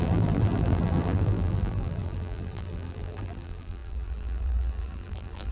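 Cab ventilation blower of a Daihatsu Hijet mini truck blowing air from the dash vents over the steady low hum of its three-cylinder engine idling. The fan noise drops away about one and a half seconds in, leaving the idle, with a few faint clicks near the end.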